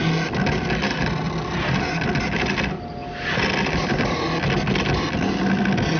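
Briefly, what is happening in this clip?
Ioline twill cutter cutting twill fabric: a fast, fine mechanical rattle from the cutting head over a low motor hum, steady except for three short lulls.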